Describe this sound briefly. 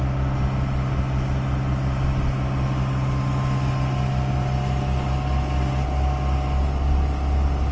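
Daewoo 75V compact excavator's diesel engine running steadily while digging, with a steady higher tone over the low engine note.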